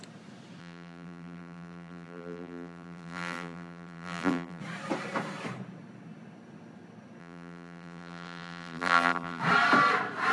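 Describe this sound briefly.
Axis drives of an Okuma & Howa Millac 438V CNC vertical machining center moving the spindle head and table in several separate moves. There is a machine whine that rises and falls in pitch as the axes speed up and slow down, and a few knocks.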